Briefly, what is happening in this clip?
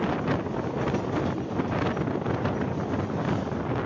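Loud, steady rush of wind on the microphone at the open door of a moving Mumbai suburban EMU train, mixed with the running noise of the train on the track.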